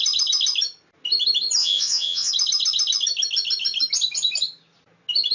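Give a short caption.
Domestic canary singing.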